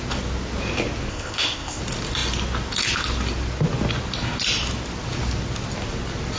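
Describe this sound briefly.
Close-up biting and chewing of crisp puffed-rice snacks.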